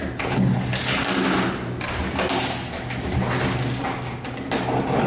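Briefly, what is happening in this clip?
Clear packing tape being peeled and torn off a cardboard box, with the cardboard flaps and a plastic sleeve rustling, in a handful of irregular scratchy rips and crackles.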